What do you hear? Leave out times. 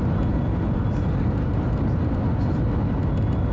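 Steady low rumble and rush of the Shanghai Maglev train running at speed, heard inside the passenger cabin.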